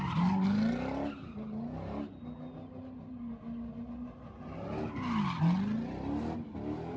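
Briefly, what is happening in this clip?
A car engine revving up and down over and over.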